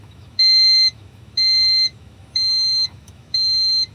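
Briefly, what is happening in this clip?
Magnum RV inverter sounding its fault alarm.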